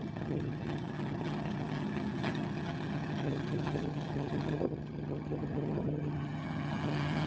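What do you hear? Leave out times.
Polaris Ranger UTV engine running steadily under load as it tows a drag grader over a dirt track.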